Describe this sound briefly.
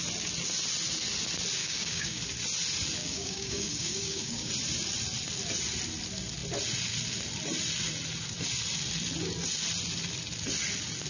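Thin rice-flour batter sizzling on a hot, oiled iron tawa as it is drizzled on by hand.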